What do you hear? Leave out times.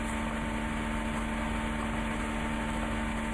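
Room tone: a steady faint electrical hum made of a few fixed tones over a constant hiss, with no speech.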